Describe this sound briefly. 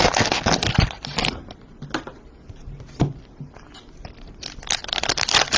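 Plastic trading-card pack wrappers being torn open and crumpled by gloved hands: three long bursts of crinkling, with quieter card handling in between.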